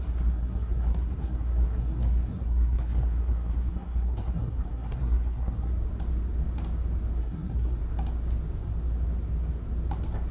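A steady low hum with faint, irregularly spaced clicks, roughly one a second.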